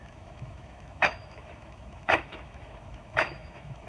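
Gerber Gator kukri machete chopping into shrub branches: three sharp chops about a second apart.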